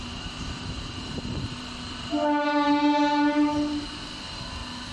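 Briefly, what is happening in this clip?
MEMU electric train pulling out of a platform.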